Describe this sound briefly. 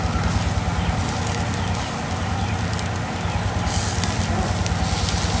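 Charcoal fire crackling under meat grilling on a wire grate, with scattered small pops, over a steady low hum.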